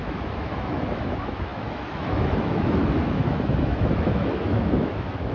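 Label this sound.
jet engine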